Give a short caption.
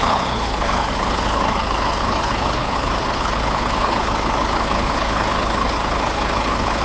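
John Deere 5101E tractor's 4.5-litre PowerTech diesel engine running steadily as the tractor drives around and away.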